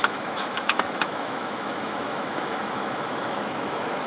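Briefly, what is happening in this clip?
Steady rushing air from a ventilated stainless-steel lab hood's blower, with scattered clicks and knocks from handling the camera.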